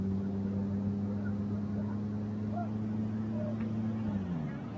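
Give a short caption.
An engine running steadily.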